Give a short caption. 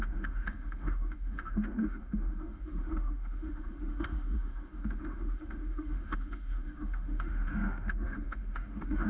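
Water rushing and slapping against the hull of a small sailing dinghy under way, with steady wind buffeting on the microphone.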